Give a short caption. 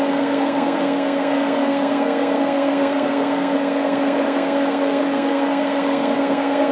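A steady, unchanging hum over a soft hiss.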